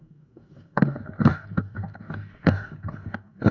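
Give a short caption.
Sharp knocks and clatter at an uneven pace, over a low steady hum.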